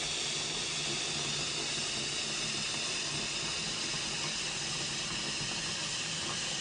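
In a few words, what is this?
running tap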